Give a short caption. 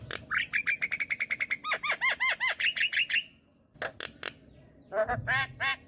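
Javan myna (jalak kebo) singing.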